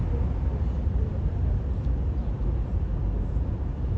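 Steady urban street background noise, mostly a low rumble of traffic, with no distinct sounds standing out.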